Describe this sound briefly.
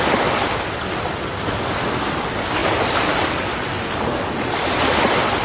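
Ocean surf.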